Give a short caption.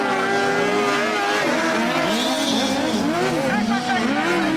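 Several speedway sidecar racing engines running hard around the track, their notes rising and falling continually as they rev and back off through the turns and pass by.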